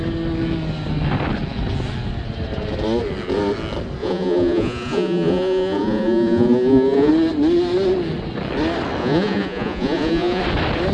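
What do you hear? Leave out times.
Small youth dirt bike engine revving hard, as heard from the bike itself. Its pitch climbs and drops back several times as the rider works the throttle and gears.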